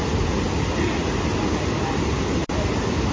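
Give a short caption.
Steady rush of a small waterfall pouring into a pool, with faint shouts and voices of people in the water.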